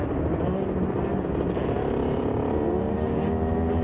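125 cc two-stroke dirt bike engines revving as the bikes ride along. The engine pitch climbs and falls with the throttle, rising over the second half.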